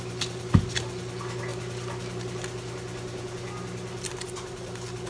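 A steady low electrical hum, with one loud thump about half a second in and a few light taps as vegetables are handled on a kitchen counter and cutting board.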